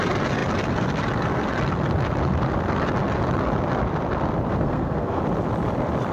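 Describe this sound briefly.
Wind buffeting the microphone on a moving motorcycle: a steady rush with the bike's running noise underneath.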